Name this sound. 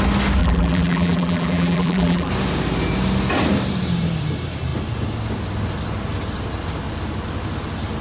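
garbage truck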